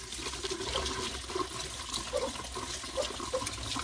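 Kitchen sink tap running steadily, water splashing as vegetables are rinsed under it.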